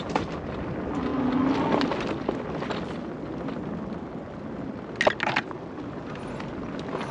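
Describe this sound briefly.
An e-bike rolling over a rough trail: a steady rush of tyre noise with frequent clicks and knocks as it jolts over bumps.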